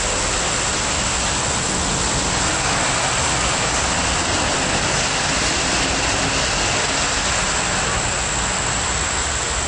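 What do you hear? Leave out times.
A distant engine drone over a steady outdoor hiss.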